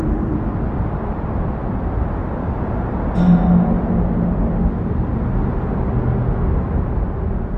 On the Creek under 35W - Bridgesounds
The recent bridge expansion over Minnehaha Creek, played by the traffic above, rings regularly and resonates deeply.